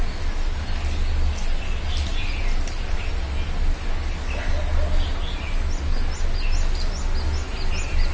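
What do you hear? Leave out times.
Birds chirping and twittering over a steady low hum.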